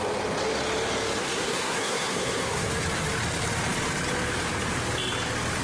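A vehicle engine idling steadily, with a faint steady tone over an even rumbling noise.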